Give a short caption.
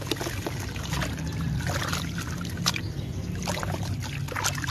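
Hands crumbling and squeezing a lump of dry red dirt into a tub of muddy water. Many small splashes and sloshes are heard as pieces and hands drop into the slurry and stir it.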